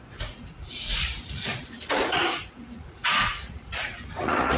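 Household handling noises: a brief hiss about a second in, then three short rustling knocks about a second apart, the last the loudest.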